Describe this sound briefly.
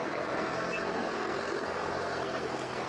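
John Deere 5050 D tractor's three-cylinder diesel running steadily under heavy load as it hauls a trolley heaped with soil, growing fainter as it pulls away.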